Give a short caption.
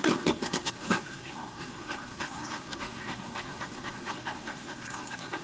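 A dog in labour making close mouth sounds.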